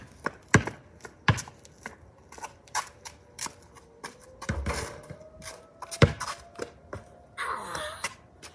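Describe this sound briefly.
A basketball dribbled on a concrete driveway.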